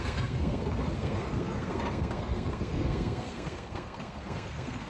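Texas Stingray wooden roller coaster train rumbling and clattering along its wooden track at speed, mixed with heavy wind rush on the camera microphone. The noise eases a little about four seconds in, then picks up again.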